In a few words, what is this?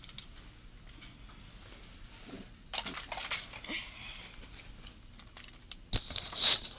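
handling noise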